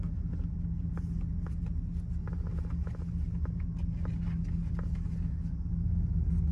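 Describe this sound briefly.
Truck engine running at low speed, heard from inside the cab, with scattered knocks and rattles as it bumps over a rough dirt road.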